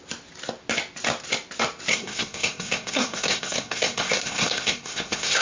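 A deck of oracle cards being shuffled by hand. From about half a second in there is a quick, irregular run of soft card clicks and flicks.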